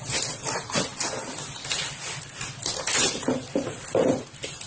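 Cardboard box, packing tape and plastic wrap being handled and pulled open: irregular rustling, crinkling and scraping, with a sharper knock about four seconds in.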